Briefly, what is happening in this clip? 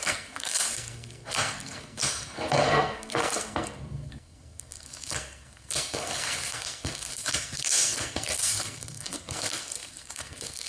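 Hands squishing, stretching and poking slime, giving irregular crackles and pops that come in bunches with short pauses between.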